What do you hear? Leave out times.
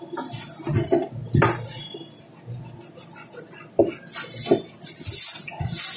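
Pencil scratching across drawing paper in a series of short strokes.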